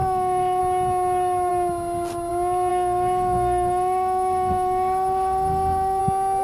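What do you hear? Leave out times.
Twin electric ducted fans of a radio-controlled A-10 model whining in flight with a steady high tone, over rough wind rush on the microphone.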